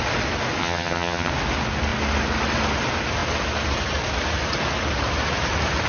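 Steady rain falling, a continuous even patter.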